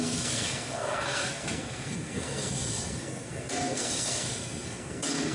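Metal cookware and utensils clanking in a commercial kitchen: a sharp clank at the start, another near three and a half seconds in and a third about a second and a half later, each with a brief metallic ring, over a steady low rumble.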